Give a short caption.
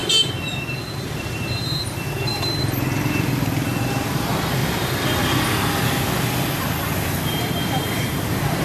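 Hanoi street traffic: motorbike horns beeping again and again.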